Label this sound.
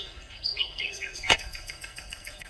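bird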